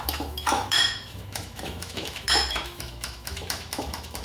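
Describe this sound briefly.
Metal fork mashing ripe bananas against the side of a glass bowl: irregular clinks and scrapes as the tines strike the glass, some with a brief ring.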